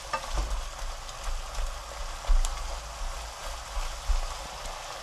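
Shredded dried squid frying in a soy-sauce seasoning and oil in a nonstick pan: a steady sizzling hiss as a spatula stirs it, with a few light clicks from the spatula.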